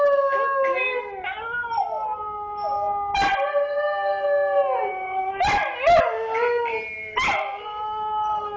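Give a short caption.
Siberian husky howling: long, wavering howls that slide up and down in pitch, one after another, with several short sharp clicks between them.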